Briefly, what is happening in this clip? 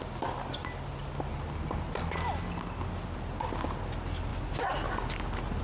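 Tennis rally on a hard court.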